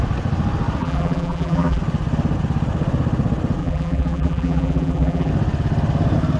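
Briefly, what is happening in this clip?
1983 Yamaha SR500's 499 cc single-cylinder engine, fed by a Mikuni VM carburettor and exhausting through a Sym'z Craft megaphone muffler, running under way at road speed, heard from the rider's position. Its note rises and falls a few times as the revs change.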